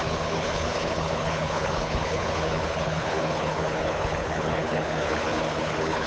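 Engine and propeller of a small single-engine high-wing jump plane running steadily on the ground, a loud unbroken drone heard from just under the wing.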